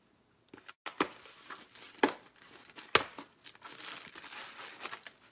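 Small cardboard box being opened by hand: three sharp snaps in the first half, then plastic wrapping crinkling as the item inside is pulled out and unwrapped.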